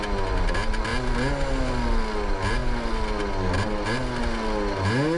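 Simson S51 moped's single-cylinder two-stroke engine being revved while standing still. It gives about five throttle blips, each climbing quickly in pitch and then sinking slowly back down.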